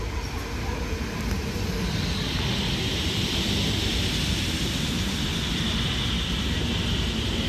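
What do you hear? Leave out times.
EN57-type electric multiple unit pulling into the platform.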